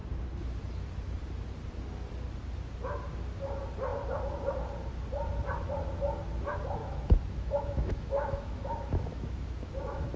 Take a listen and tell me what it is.
Sound effects > Animals
ANMLDog dog barking distance DOI FCS2
Dog barking in the distance
BARK, BARKING, DISTANCE, DOG